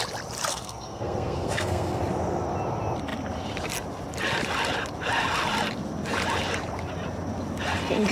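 A hooked bass being reeled in on a bent rod: a steady low whirring from the retrieve begins about half a second in, with a few sharp clicks and some splashy noise around the middle.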